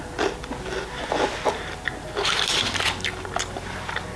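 Crunching and chewing of a chocolate-coated wafer candy, quiet and crackly, with a louder cluster of crunches about two and a half seconds in.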